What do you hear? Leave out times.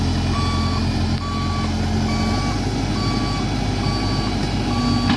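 Case backhoe loader's diesel engine running, its note shifting up and down as the machine works, with its backup alarm beeping in steady, evenly spaced pulses.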